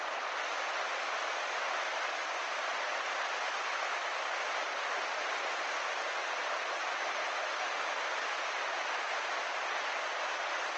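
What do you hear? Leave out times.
Flash-flood torrent of muddy water rushing steadily, an even, unbroken noise of churning floodwater.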